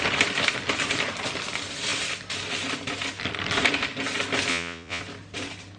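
French fries poured from a plastic bag onto a foil-lined baking tray: a dense clatter of fries landing on the foil mixed with the crinkle of the bag. It thins out to scattered clicks near the end as they are spread by hand.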